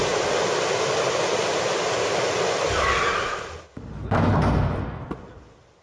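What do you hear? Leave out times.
Rushing water of river rapids, a loud steady rush.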